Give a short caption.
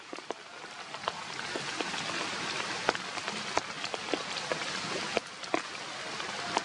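Steady rain falling on forest foliage and leaf litter, with many individual drops ticking sharply.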